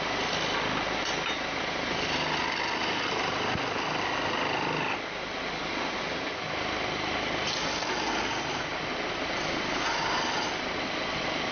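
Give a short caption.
Wood lathe running while a turning chisel cuts into a spinning wooden blank.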